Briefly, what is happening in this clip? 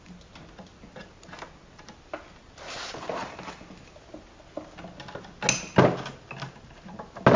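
Scattered metal clinks and knocks from a ball joint press kit being handled: adapters and cups rattled in the tool's steel case and the press fitted onto a steel control arm.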